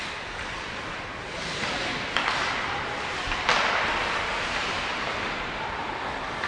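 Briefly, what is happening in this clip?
Ice hockey skate blades scraping and carving on the ice, with a few sharp knocks of sticks and puck.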